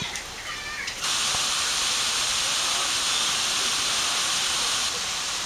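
Birds chirping for about a second, then a sudden switch to a loud, steady hiss that carries on to the end and eases slightly near the end.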